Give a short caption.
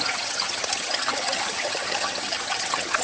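Steady rushing and trickling of running water, like a stream, with many small splashy ticks and no pause.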